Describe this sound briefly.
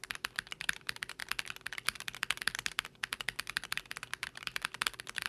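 Akko ACR Pro Alice Plus mechanical keyboard with SAL-profile keycaps typed on in fast runs of keystrokes.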